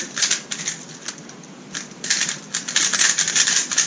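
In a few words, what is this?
Rubik's cube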